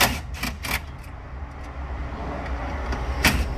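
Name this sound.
car door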